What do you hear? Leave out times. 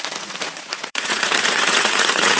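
Light rain falling, with many separate drops ticking.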